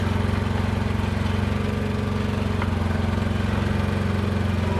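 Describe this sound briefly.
Fishing boat's engine running steadily.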